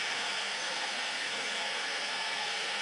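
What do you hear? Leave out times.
Steady, even static hiss from an old analog television receiving no signal, its screen showing snow.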